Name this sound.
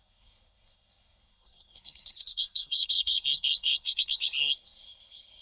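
bird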